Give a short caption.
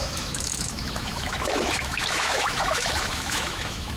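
Water splashing and trickling.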